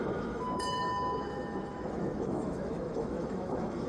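Ring bell struck once about a second in, its metallic tone ringing out and dying away over about a second, over crowd chatter and shouting. It signals the start of the round.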